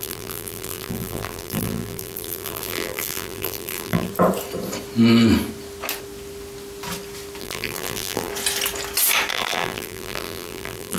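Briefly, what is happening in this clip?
Mukbang table sounds: scattered sharp clicks and knocks from handling a plastic ketchup squeeze bottle and a ceramic dipping bowl.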